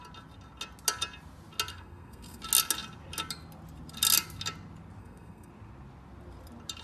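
Hand ratchet on a socket extension tightening the nut on a caliper cover's mounting clip: irregular sharp metallic clicks, some in quick runs of ratchet clicks. The clicks pause after about five seconds, with a couple more near the end.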